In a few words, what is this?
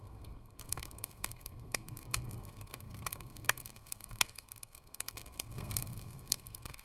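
campfire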